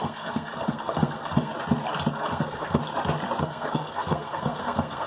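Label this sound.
stirring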